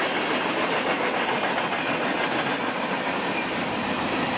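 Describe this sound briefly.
Freight cars of a long CSX freight train rolling steadily past, steel wheels clacking over the rail joints.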